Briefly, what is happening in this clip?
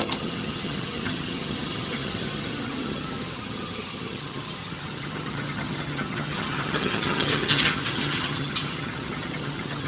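Caterpillar D6N LGP crawler dozer working: its diesel engine runs under a rapid clatter from the steel tracks.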